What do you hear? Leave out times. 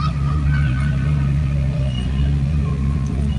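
Steady low mechanical hum, like an engine running at a distance.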